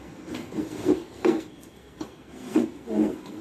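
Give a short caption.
Eating by hand from a stainless steel plate: fingers scraping and mixing food on the plate, and chewing close to the microphone, in irregular short bursts with a few sharp clicks.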